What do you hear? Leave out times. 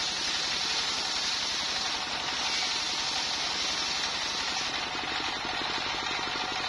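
Stationary single-cylinder diesel engine running steadily with a fast, even beat as it drives a circular sawmill blade, the blade cutting through timber in stretches.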